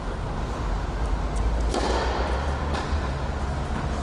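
A tennis racket striking the ball once, sharply, about two seconds in, with a short echo from the covered hall. Fainter ball hits from other courts and a steady low hum of the hall sit underneath.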